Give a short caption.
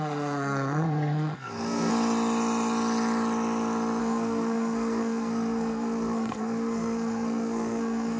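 Turbocharged 2004 Mazdaspeed Miata's four-cylinder engine through a side-exit straight pipe, held at high revs while the rear tires spin in a burnout.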